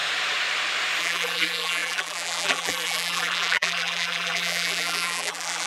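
Angle grinder running steadily while it cuts, a constant motor whine under a dense hiss.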